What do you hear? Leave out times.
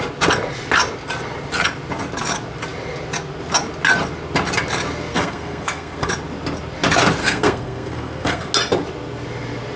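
A metal spoon scraping and clinking against a mixing bowl as powdered sugar is stirred into a little liquid to make a glaze.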